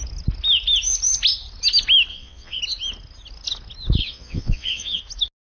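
A chorus of small birds chirping and twittering: many short, curved whistled notes over high trilling. A few low thumps sound near the start and around four seconds in, and the sound cuts off suddenly near the end.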